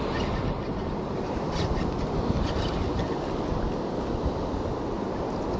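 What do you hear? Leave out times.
Steady rushing of a high-running river's water, mixed with wind buffeting the microphone.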